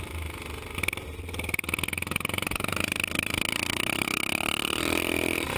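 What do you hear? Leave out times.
Vintage motocross motorcycle engine heard from the rider's own bike, revving up and dropping back over and over as the throttle is worked around the dirt track.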